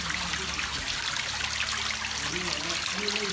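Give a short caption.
Shallow creek water running and trickling over rock ledges: a steady rush of flowing water.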